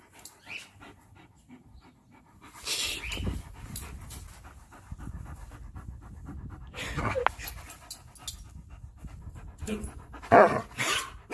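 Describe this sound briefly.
Dog panting hard while tugging on a rope toy.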